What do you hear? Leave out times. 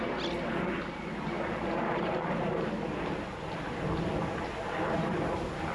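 Distant helicopter droning steadily.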